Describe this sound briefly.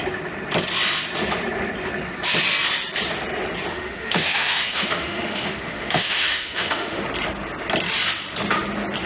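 Band saw blade side-grinding machine: two opposed grinding wheels grinding the sides of the stellite-tipped teeth one tooth at a time.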